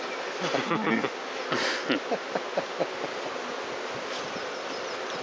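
Honeybees buzzing steadily over an open hive, with a run of clicks and a short scrape in the first half as a brood frame is levered up with a hive tool and lifted out.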